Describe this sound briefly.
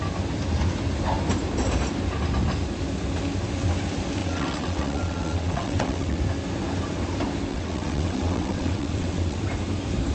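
Komatsu D85EX crawler bulldozer working, its diesel engine running steadily under load while the steel tracks clank and rattle with scattered sharp knocks.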